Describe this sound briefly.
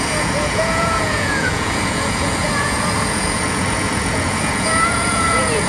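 Automated key-duplicating kiosk running loudly, a grinding whir with shifting squeals as it cuts a key.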